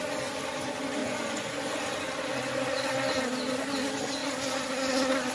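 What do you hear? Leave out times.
Many honeybees buzzing together at the hive entrance: a steady, droning hum.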